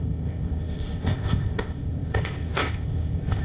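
Metal spoon stirring ceviche in a glass dish, scraping through the wet mix and clinking against the container a few times, over a steady low hum.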